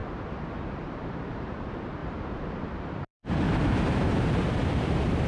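Steady rush of a mountain stream. It drops out for a moment about three seconds in, then comes back louder and fuller: whitewater tumbling over boulders close by.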